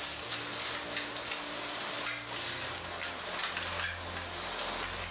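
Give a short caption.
Pieces of green pepper sizzling in hot oil in a frying pan, with a spatula scraping across the pan as they are stirred and turned.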